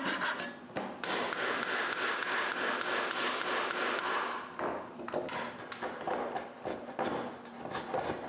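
A hand backsaw cutting wood in quick, steady strokes. About halfway through, the sawing gives way to uneven scraping and tapping as a chisel pares the cut clean.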